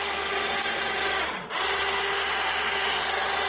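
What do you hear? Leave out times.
12 V electric winch motor of a truck-mounted crane running with a steady whine.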